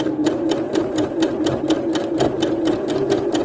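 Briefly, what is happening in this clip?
Bernette domestic sewing machine running at a steady speed for free-motion quilting, its needle stitching in a fast, even clatter with a motor hum underneath.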